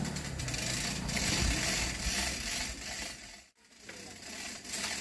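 Scraping, rubbing and knocking of loudspeaker cabinets being slid and stacked by hand on a metal-and-wood truck platform. The sound cuts out briefly about two-thirds of the way in.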